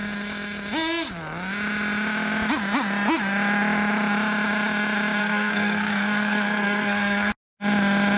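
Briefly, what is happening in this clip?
Small nitro RC buggy engine (Tekno EB48 2.0 with an Alpha Dragon engine) idling with a steady high buzz.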